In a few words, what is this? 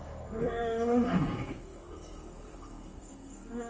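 lion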